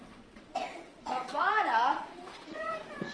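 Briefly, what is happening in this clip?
Children's voices talking, not clearly worded.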